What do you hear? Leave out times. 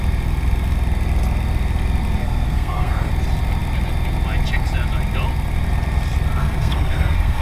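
Piston engine of a single-engine propeller aircraft running at low power, heard from inside the cockpit as a steady low drone.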